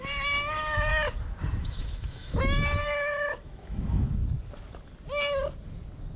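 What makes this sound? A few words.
cat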